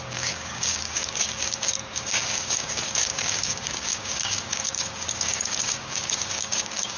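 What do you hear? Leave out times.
A puppy digging in loose soil with its front paws.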